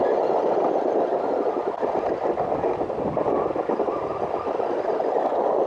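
Radio Shack RC car driving across a gravel driveway: a continuous rough, crackly rattle of its small tyres and motor on the stones.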